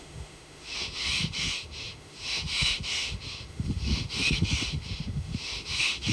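A bird calling outdoors: four groups of two or three short, harsh calls, about one group every second and a half. Low rumbling and a few dull thumps sit underneath.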